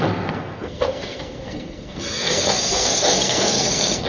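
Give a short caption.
Stainless-steel drinking fountain running.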